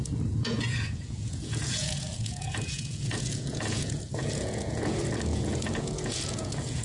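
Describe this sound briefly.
Egg-coated burger bun sizzling in oil on a flat steel griddle (tawa) as a slotted metal spatula presses and scrapes it.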